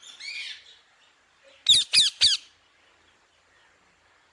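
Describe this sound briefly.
Rainbow lorikeet calling.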